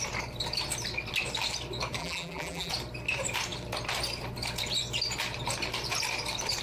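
Wooden nunchaku's short metal chain clinking and rattling as the nunchaku is twirled, a quick irregular run of light metallic clicks.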